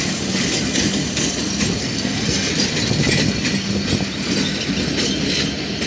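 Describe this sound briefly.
A pair of EMD diesel-electric locomotives running light, their engines droning steadily while the wheels click over rail joints.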